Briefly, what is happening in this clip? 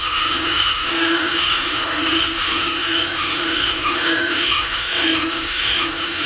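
A dense chorus of frogs croaking, many overlapping pulsed calls repeating without a break. A steady high-pitched whine runs underneath throughout.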